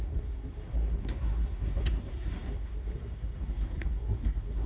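Car cabin rumble while driving slowly on a wet road: a steady low drone of the engine and tyres, with two light clicks in the first half.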